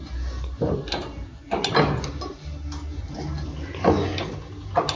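A handful of separate knocks and clinks of a thin sheet metal strip and the steel forming jaws of a manual bench shear being handled, over a low steady hum.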